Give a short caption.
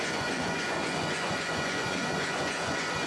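Bruce-Macbeth stationary engine running steadily under way, driving an old generator: a loud, even mechanical clatter with several steady high tones over it.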